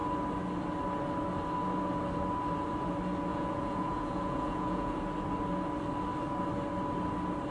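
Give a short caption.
Montmartre funicular's hoist machinery running steadily: an even machine drone with a steady high hum and several lower hum tones beneath it, over a low rumble.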